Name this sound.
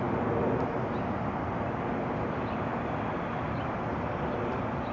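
ambient noise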